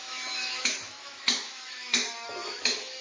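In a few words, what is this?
spray bottle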